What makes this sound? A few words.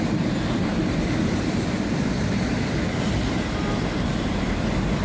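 bus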